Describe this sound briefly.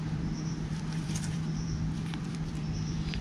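Cloth rag rubbing and polishing a small part of a motorcycle's front brake-light switch by hand: faint scratchy rubbing with a few small clicks, over a steady low hum.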